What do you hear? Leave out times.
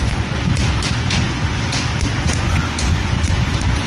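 Irregular light ticks and taps of a hand-embroidery needle piercing and being drawn through taut fabric stretched on a frame, over a steady low hum.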